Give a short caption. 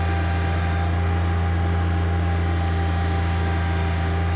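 John Deere 2320 compact tractor's three-cylinder diesel engine running at steady high revs while it pulls a tree over on a strap.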